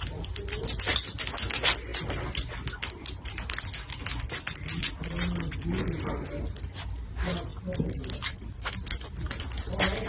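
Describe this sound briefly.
Small dog nosing and pushing a fleece blanket: faint rustling of fabric with many light, quick clicks and ticks.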